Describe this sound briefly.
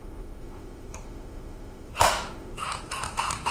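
Cordless ratchet working a bolt on an engine: one sharp click.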